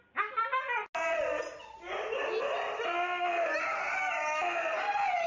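A husky's short whining calls, cut off abruptly about a second in, then huskies howling together in long, wavering, overlapping howls.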